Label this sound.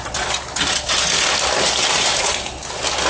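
aluminium foil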